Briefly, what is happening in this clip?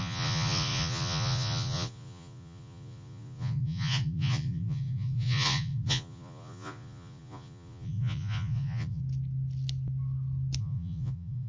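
Scissors cutting through packing tape and cardboard on a parcel.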